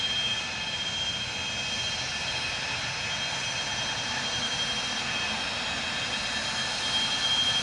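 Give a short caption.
Dassault Falcon 900EX's three Honeywell TFE731 turbofans running at taxi power: a steady jet whine with several high tones, growing gradually louder as the jet comes closer.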